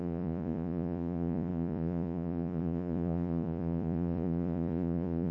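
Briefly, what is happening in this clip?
Kawasaki Vulcan S 650 motorcycle running at highway speed, heard as a steady, heavy rush of wind and road rumble.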